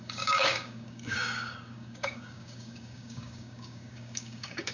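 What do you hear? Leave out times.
Clinking and knocking of small items, such as bottles and containers, handled on a kitchen counter: a few short clatters.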